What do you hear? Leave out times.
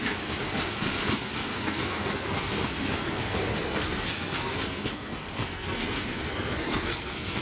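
Freight train's coal hopper cars rolling past at close range: a steady rumble with wheels clacking over the rail joints.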